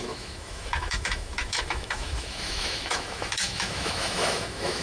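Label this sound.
rifle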